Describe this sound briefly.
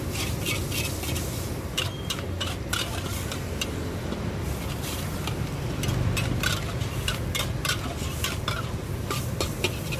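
Metal spatula scraping and clanking against a steel wok as noodles and greens are stir-fried, with irregular rapid strokes over the sizzle of the frying food. A steady low rumble runs underneath.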